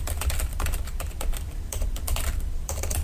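Typing on a computer keyboard: a quick, uneven run of key clicks, over a steady low hum.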